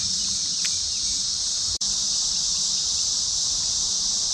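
Steady, high-pitched insect chorus that cuts out for an instant about two seconds in.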